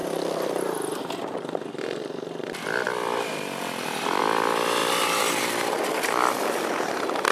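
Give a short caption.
Small youth dirt bike engines running and revving on a motocross track, the pitch rising and falling with the throttle as the bikes pass and pull away.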